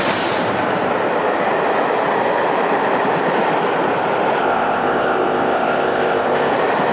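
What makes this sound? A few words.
steam train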